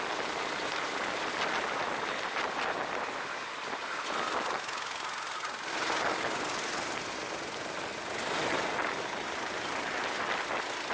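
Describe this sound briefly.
Go-kart running on the track: a loud, steady rush of engine and road noise with no clear engine note standing out.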